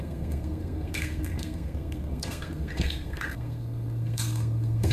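Eggs being cracked by hand over a glass bowl of flour: a few soft shell cracks and taps, with egg dripping into the bowl. A low steady hum comes in a little over halfway through.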